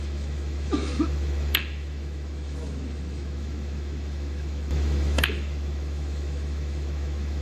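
Snooker balls clicking on the table: a few sharp knocks, the loudest about one and a half seconds in and again about five seconds in, over a steady low hum.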